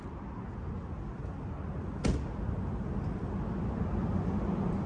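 Steady low vehicle rumble, with a single sharp click a little over two seconds in.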